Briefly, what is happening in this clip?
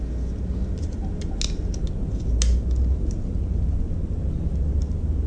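Light clicks and ticks of a Synology DS416's plastic tool-less drive tray being clipped onto a WD Red hard drive and handled, scattered irregularly.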